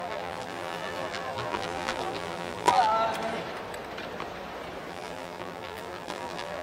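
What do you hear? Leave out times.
Tennis ball strikes on a hard court in a wheelchair tennis point.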